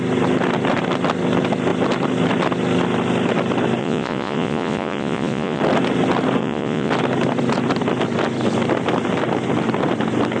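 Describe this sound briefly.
Kawasaki Vulcan 800 V-twin running at a steady cruise through Vance & Hines Straight Shots exhaust with the baffle plugs removed, with heavy wind noise on the microphone.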